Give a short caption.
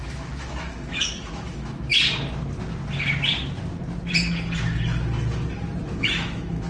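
A small flock of budgerigars calling.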